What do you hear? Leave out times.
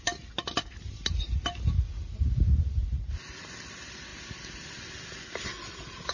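A wooden spoon stirring and scraping in a metal cooking pot of chickpeas and meat, with many small clicks and knocks.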